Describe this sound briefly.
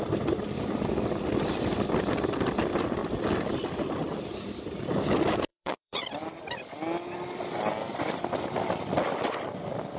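Riding a two-wheeler through traffic: steady wind rush and road and engine noise.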